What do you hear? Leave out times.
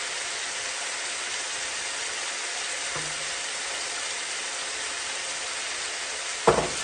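Chicken innards sizzling steadily as they stir-fry in a pan.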